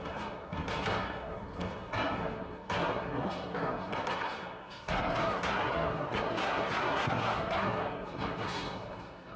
Rijeka, Zamet, SportVenue, temporary sitting